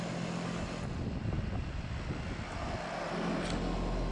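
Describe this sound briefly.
A 2019 OxBox 14 SEER 3-ton straight-cool central air conditioner running: its scroll compressor hums steadily under the whoosh of the condenser fan.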